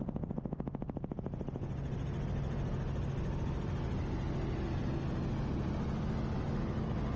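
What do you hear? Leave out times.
Helicopter in flight, its rotor and engine running steadily in a loud, continuous rush, picked up by a camera mounted outside the cabin on the landing skid.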